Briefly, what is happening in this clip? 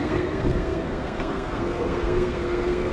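Tokyu Toyoko Line electric train running past.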